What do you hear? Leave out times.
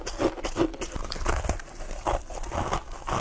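Close-miked biting and chewing of soft freezer frost chunks: dense, continuous crunching.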